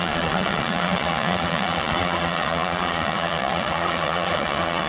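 Indonesian express passenger train pulling away along the track after passing: a steady rumble of wheels on rail under a steady low hum, fading slightly.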